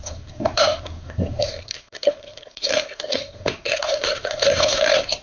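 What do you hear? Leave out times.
A plastic spoon scooping and scraping sticky glitter slime out of a clear plastic bottle. It gives quiet, irregular crackles, clicks and squelches, with plastic rubbing on plastic.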